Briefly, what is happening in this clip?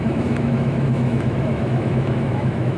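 Safari vehicle's engine running steadily with a low, even hum.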